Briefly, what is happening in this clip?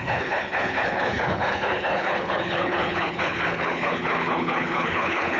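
G-scale model steam locomotive running on a garden railway.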